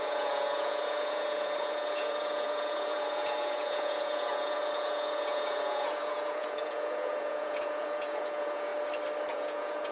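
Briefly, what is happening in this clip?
Steady machinery whine with several held tones and scattered sharp clicks.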